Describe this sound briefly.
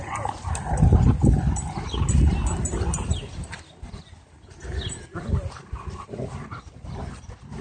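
Two dogs, a German shorthaired pointer and a young Doberman, growling and scuffling as they play tug-of-war with a rope toy.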